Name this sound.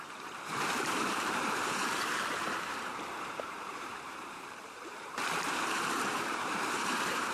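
ocean waves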